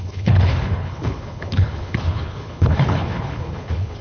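A handball and players' feet thudding on a wooden sports-hall floor: about six irregular thumps, the loudest about half a second in and near three seconds, each echoing in the large hall.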